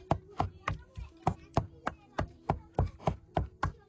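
Wooden pestle pounding boiled papaya against the bottom of a wok, a steady run of sharp thuds at about three to four strokes a second, mashing it smooth.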